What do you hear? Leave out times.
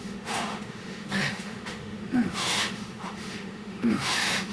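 A man's heavy breathing from exertion mid-set of Navy SEAL burpees.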